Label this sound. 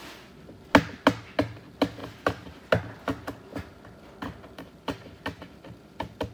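taps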